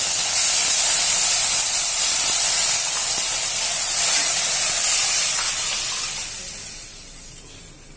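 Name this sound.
sizzling oil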